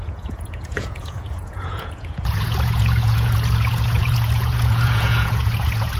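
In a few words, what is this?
creek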